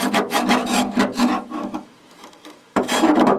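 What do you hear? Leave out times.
Flat steel bar scraping and chipping at thick rust scale and rotted debris on a steel boat's locker floor. Two bouts of rasping scrapes.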